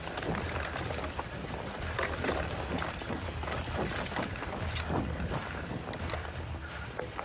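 Mountain bike rolling fast down a dirt trail: a steady rumble of tyres and rattling of the bike over the rough ground, with sharp knocks from bumps, the loudest about one and a half seconds in and again near the end.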